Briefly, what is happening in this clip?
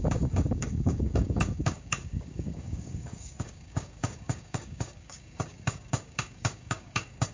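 Meat cleaver mincing chicken on a thick round wooden chopping board.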